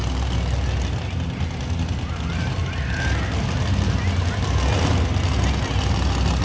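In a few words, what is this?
monster truck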